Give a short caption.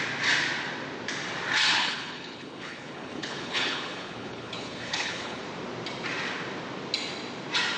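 A brush worked against a wall while applying silk-texture paint: about eight short, scratchy swishes at uneven intervals, each starting sharply and fading quickly, over a steady low background noise.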